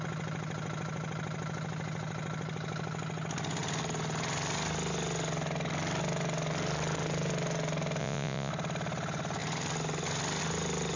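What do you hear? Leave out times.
Riding lawn mower engine fitted with an open cone air filter, running steadily.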